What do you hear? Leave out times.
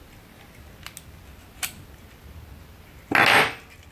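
Copper and plastic pipe being pushed into and pulled out of a John Guest Speedfit plastic push-in tee.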